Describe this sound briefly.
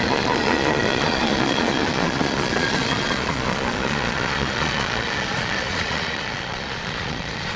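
Freight cars of a long train rolling past close by, the wheels clacking over the rail joints in a steady, dense rattle.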